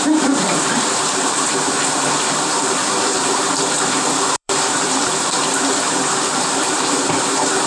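Bathtub tap running steadily, water pouring into a filling tub.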